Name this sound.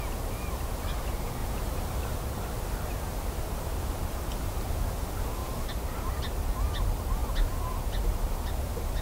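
bird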